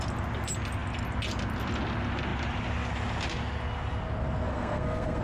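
Steel tow chain and hook clinking and rattling against a rollback's steel diamond-plate deck, several sharp clinks in the first three seconds or so, over a steady low vehicle rumble.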